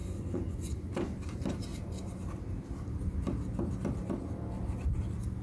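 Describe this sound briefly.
Scattered light taps and knocks at an irregular pace over a steady low hum.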